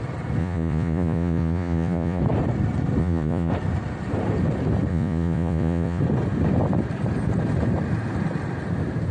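A vehicle driving along an unpaved dirt road, with a steady rumble and wind buffeting the microphone in uneven gusts.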